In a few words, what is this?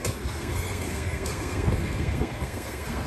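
freight train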